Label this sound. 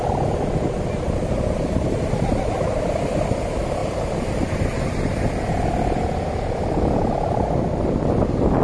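kite hummer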